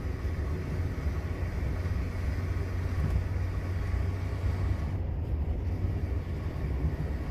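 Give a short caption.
Car driving fast on a packed-snow road: a steady, loud low rumble of engine and road noise.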